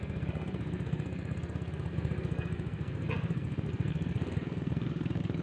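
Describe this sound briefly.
Small motorcycle engine idling steadily close by with an even, rapid putter.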